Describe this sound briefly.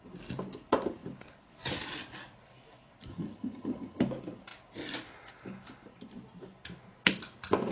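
Plastic K'nex rods and connectors being handled and snapped together, irregular clicks and clacks with a few sharper snaps, and pieces knocking on a wooden tabletop.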